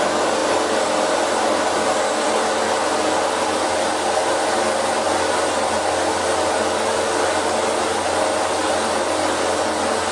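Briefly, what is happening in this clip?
Zenith CH 650 light aircraft's UL Power engine and propeller running steadily at takeoff power through the takeoff roll, liftoff and climb-out, a loud even drone that does not change.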